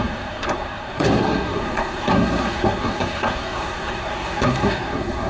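A steel sway bar being fed down through a car's engine bay, knocking and clunking against the surrounding parts: several irregular knocks, the loudest about a second in.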